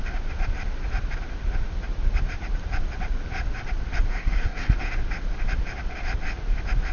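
A dog panting close up in a quick, even rhythm, over a steady low rumble.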